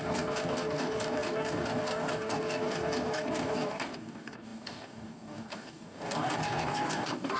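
Domestic electric sewing machine stitching a seam through quilting cotton: a steady motor hum with rapid, even needle strokes that stops abruptly about three and a half seconds in. After a short pause, the machine runs again briefly with a higher-pitched whir near the end.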